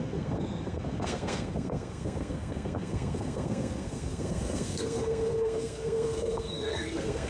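Rocky Mountaineer passenger train running on the rails: a steady rumble of wheels on track with scattered clicks. From about four and a half seconds in comes a steady wheel squeal as the train rounds a curve.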